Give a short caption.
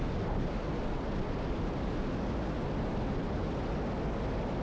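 Water rushing steadily over a low stone dam spillway, a dense, even white-water rush.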